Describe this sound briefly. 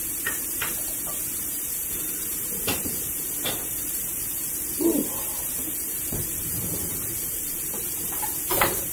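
Kitchen clatter: occasional knocks and clinks of pots, lids and utensils over a steady high hiss.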